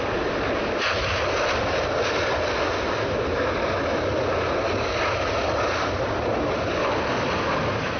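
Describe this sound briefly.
A newly opened volcanic fissure erupting: a loud, steady rushing noise with a few short cracks scattered through it.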